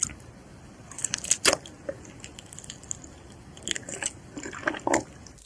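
Close-miked eating sounds: biting into and chewing a soft, powder-dusted chocolate mochi ice cream. There are many short, sharp mouth clicks and smacks, with the loudest bites nearly two seconds in and again about five seconds in.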